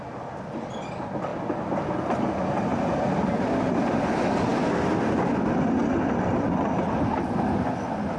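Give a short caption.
A Muni PCC streetcar rolling past on its track, wheels rumbling and clicking over the rail joints.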